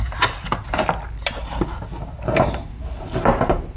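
Gloved hands handling phone-box packaging close to the microphone: a string of irregular small clicks and taps with soft rubbing between them, as a hinged plastic box lid is lifted and accessories are moved. The loudest clicks come past halfway.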